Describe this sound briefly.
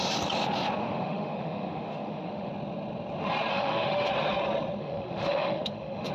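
Gas torch flame burning steadily into an iron pan, a continuous rushing noise.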